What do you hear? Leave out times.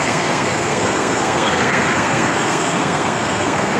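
Steady outdoor background noise, an even hiss with no distinct sound events.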